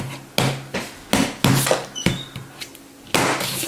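A capuchin monkey banging a pen against the paper on a tabletop: about six sharp knocks at uneven intervals, with a pause between about two and three seconds in.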